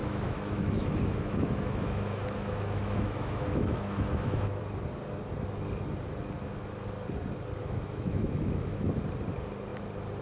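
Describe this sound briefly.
Wind buffeting the microphone in irregular low rumbles, over a steady low droning hum.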